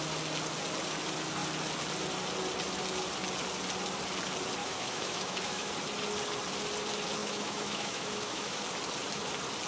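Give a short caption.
Steady heavy rain: an even, unbroken hiss of falling drops.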